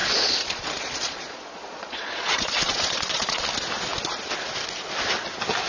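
Footsteps crunching in snow: a run of crisp crackling steps that grows louder and denser from about two seconds in.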